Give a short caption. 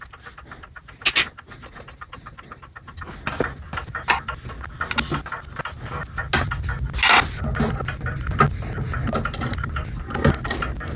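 Sparse light metallic clicks and taps as pliers and small steel parts are worked off the brass plate of an antique clock movement.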